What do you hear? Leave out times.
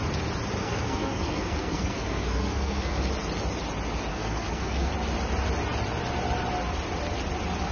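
Heavy rain pouring onto a street and tiled pavement: a steady hiss, with a low rumble underneath.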